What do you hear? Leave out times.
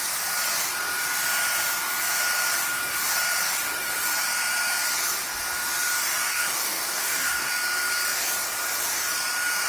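Dyson cordless stick vacuum running steadily with its motorized brush head on a shag rug: a continuous rush of air with a steady high-pitched motor whine over it.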